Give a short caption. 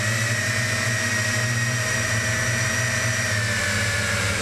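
Quadcopter's electric motors and propellers whining, recorded by a GoPro mounted on the craft.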